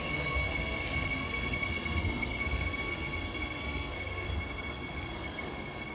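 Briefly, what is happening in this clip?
Seoul Line 3 GEC chopper-control subway train braking to a stop at the platform. Its motor whine falls in pitch as it slows, over a rumble that fades away.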